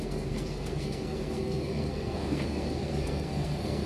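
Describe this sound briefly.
Airbus A321 cabin noise while taxiing: the idling jet engines and airframe give a steady drone with a low hum and a faint held tone.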